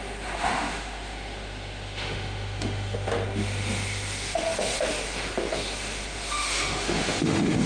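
Empty round plastic bottles being set down on a filling machine's conveyor and knocking against each other and the guide rails: scattered hollow knocks and rubbing, loudest near the end, over a steady low hum.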